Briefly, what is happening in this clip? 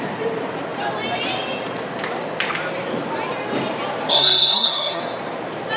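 Voices of spectators and players echoing in a gymnasium, with a few sharp knocks of a volleyball being struck.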